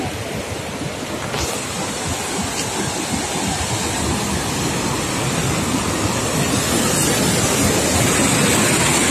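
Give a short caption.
Rushing white water of a swollen, muddy mountain river pouring through rapids and over a weir.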